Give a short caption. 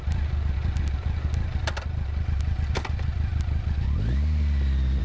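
Motorcycle engine running close to the exhaust, revving in short rising sweeps with several sharp clicks.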